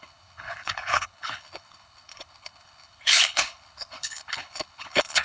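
Handling noise: the clicks and rustles of screws and a Makita cordless impact driver being picked up and fitted, with one louder clatter a little past halfway. The driver's motor does not run.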